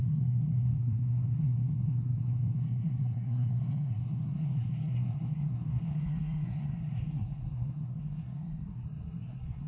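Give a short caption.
Class 68 diesel locomotive's Caterpillar V16 engine running under power as it propels its train away, a loud steady low drone with a faint whine slowly rising in pitch.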